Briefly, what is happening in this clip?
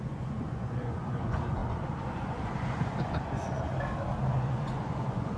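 Road traffic on a busy wet street: a steady low rumble.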